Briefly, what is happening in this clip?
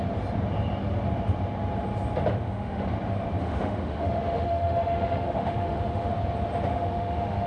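Keihan 7200 series electric train running at speed, heard from inside the car. A steady rumble of wheels on rail runs under a steady high whine, with occasional knocks from rail joints.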